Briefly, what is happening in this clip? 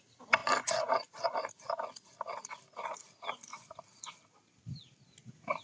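Chickens clucking over and over. Mixed in is the scrape and knock of a stone muller grinding ginger and garlic on a flat grinding stone (shil-nora).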